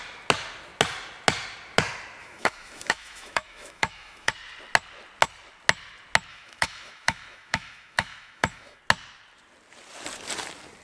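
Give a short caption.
A hatchet pounding wooden stakes into the forest floor.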